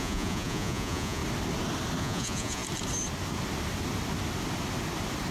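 Steady rushing noise of a waterfall, even and unbroken. About two seconds in comes a quick run of about six sharp high ticks ending in a short high beep.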